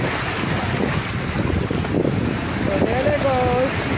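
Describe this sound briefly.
Steady, loud rushing of wind buffeting the microphone, with no clear events in it.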